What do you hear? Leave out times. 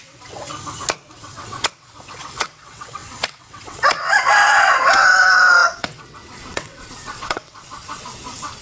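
A hatchet chops through meat and bone into a wooden chopping block.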